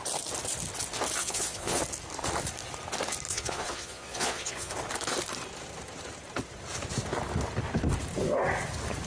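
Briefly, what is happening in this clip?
Dogs barking in short single barks.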